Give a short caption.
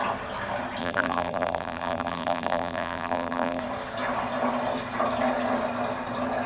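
Vinegar pouring from a plastic jug into a Yamaha RS 100 motorcycle fuel tank through the filler, filling the tank for a rust-removal soak. The pouring runs steadily.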